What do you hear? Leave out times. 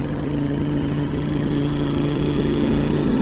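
Yamaha XT1200Z Super Ténéré's parallel-twin engine running under way, with a steady rush of road noise beneath.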